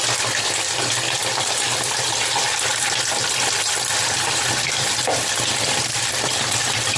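Spoonfuls of corn fritter batter frying in shallow hot oil in a nonstick pan: a steady sizzle, with a couple of light clicks about four and a half seconds in.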